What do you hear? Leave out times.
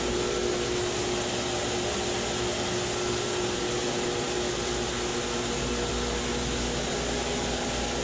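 Water-treatment pump equipment running steadily: a constant motor hum over a loud, even rushing noise, with no change throughout.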